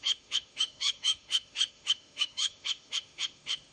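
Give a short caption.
Kestrel calling.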